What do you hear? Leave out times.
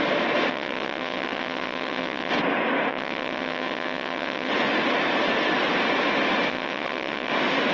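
Shortwave static from a Tecsun PL-880 portable radio as it scans up the band without finding a station: a steady loud hiss with faint whistling tones.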